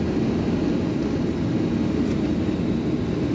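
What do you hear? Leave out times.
Steady roar of cabin noise inside a Boeing 737-800 climbing after takeoff: its CFM56-7B jet engines and the airflow, heard from a window seat over the wing, with a few faint ticks.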